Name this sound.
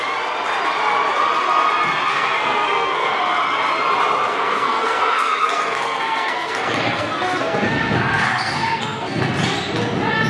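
buzzer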